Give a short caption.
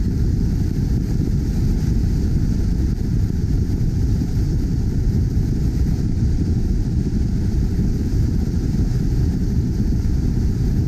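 Steady, low rush of road and wind noise from a car driving at speed, with no break or change.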